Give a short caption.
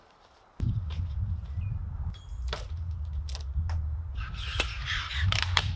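Roof-top tent being opened: sharp clicks and knocks of its straps and buckles being undone.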